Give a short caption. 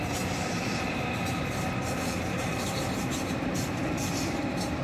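ICE high-speed train rolling past on the station track: a steady rolling rumble of wheels on rail with a thin, steady high whine and irregular clicks as the cars go over the rail joints.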